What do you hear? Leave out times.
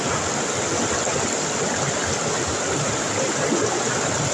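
River rapids: water rushing and splashing over rocks and boulders in a steady, even rush.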